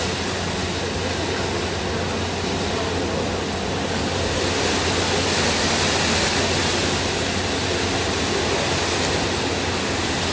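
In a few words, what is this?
wind and rain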